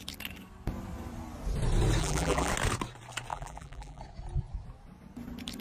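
Car tyre on gritty asphalt among crushed plastic toy pieces, scraping and crunching with scattered sharp clicks. There is a louder, rumbling stretch of tyre noise about two seconds in.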